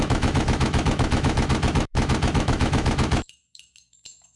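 Automatic gunfire, a rapid burst at about seven shots a second with a brief break about two seconds in, stopping about three and a half seconds in. Scattered metallic clinks and pings follow and fade out.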